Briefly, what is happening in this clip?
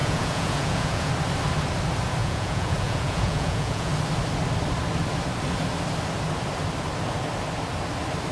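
Ocean surf washing onto rocks in a cove: a continuous rush of breaking water, with no single wave crash standing out.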